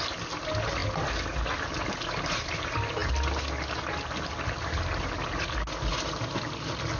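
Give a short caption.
A plastic spoon stirring thick, wet tomato and onion sauce in a nonstick pan: soft sloshing with small clicks of the spoon against the pan.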